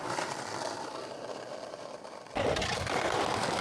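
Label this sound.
skateboard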